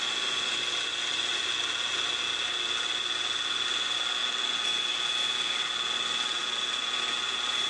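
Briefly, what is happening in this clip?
PM-940 CNC mill running steadily with a high whine from the spindle while an end mill cuts a block of UHMW plastic.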